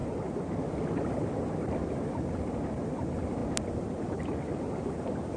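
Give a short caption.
Steady low rushing underwater ambience.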